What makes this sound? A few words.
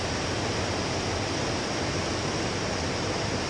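stream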